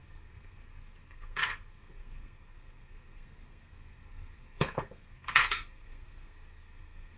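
Small hard plastic objects being handled on a table, likely a makeup bottle or compact and the plastic mirror being picked up and set down. There is a single sharp click about one and a half seconds in, then a quick cluster of knocks and clicks around five to six seconds in, over a steady low background hum.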